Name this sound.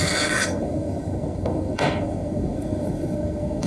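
measuring spoon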